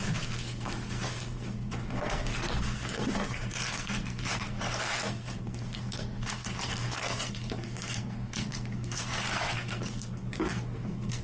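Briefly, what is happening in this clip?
Trading-card pack wrappers being torn open and crinkled by hand: repeated short rips and rustles, with longer crinkling stretches now and then.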